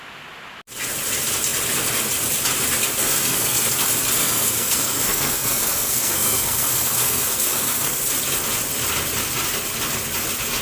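Rain falling, lighter at first; about half a second in it cuts to heavy rain pouring down, a loud steady downpour that stops abruptly near the end.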